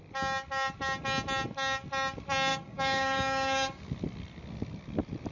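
A boat's horn sounding a rapid string of about ten short blasts, then one long blast. After it, a rough rushing noise with scattered small knocks.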